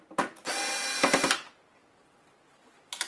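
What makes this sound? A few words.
electric screwdriver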